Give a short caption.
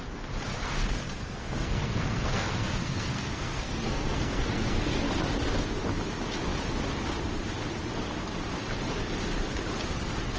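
Wind and choppy sea rushing past a sailboat's hull under way, with wind buffeting the microphone.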